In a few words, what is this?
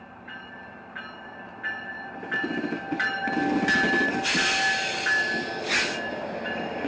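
train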